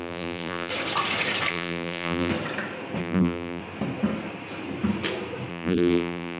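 Milk being poured from a plastic jug into a stainless steel pot, a splashing pour over the first few seconds, followed by a few light knocks, the loudest near the end.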